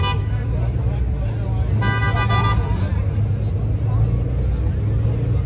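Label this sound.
car horn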